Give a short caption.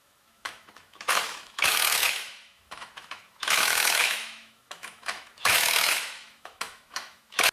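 Impact wrench hammering the wheel's lug nuts tight in a series of short bursts, four longer runs with brief blips between them.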